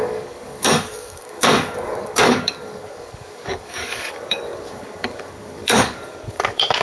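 Hammer tapping a ring, turned from thick-wall pipe, down onto the hub of the 1944 J.A.P. Model 3's cast flywheel: sharp metallic strikes at irregular intervals, the loudest about 0.7, 1, 2 and 5.7 seconds in, with a quick run of lighter taps near the end. The ring is there to hold a small crack in the flywheel closed and stop it spreading.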